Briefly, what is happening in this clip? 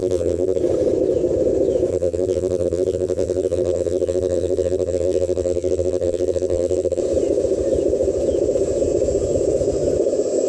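Radio-controlled dump truck's drive motor and gearbox running steadily as it crawls loaded over sand mounds.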